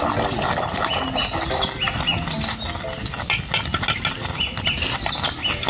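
Outdoor animal sounds with short falling bird chirps, and a quick run of sharp knocks about three and a half seconds in.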